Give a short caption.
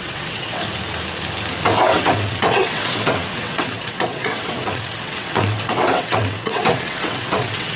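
Sevaiyan (vermicelli) sizzling in a pan on a gas stove while a spatula stirs it and scrapes against the pan in frequent short strokes. The last of the cooking water is being cooked off.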